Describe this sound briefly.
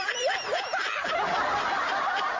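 A group of people laughing loudly together, with many overlapping high-pitched squeals and shrieks of laughter.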